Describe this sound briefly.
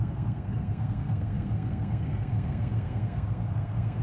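A Pontiac GTO's V8 idling in traffic with a steady, low exhaust rumble.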